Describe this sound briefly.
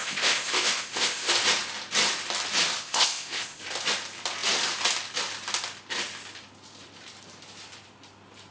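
A cat digging in pellet litter, its paws raking and scattering the pellets in a rapid run of scratchy, rattling strokes.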